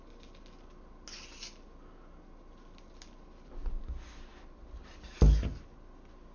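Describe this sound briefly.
Scattered handling sounds: a sharp click, a few short rustling and scraping noises, and dull thumps.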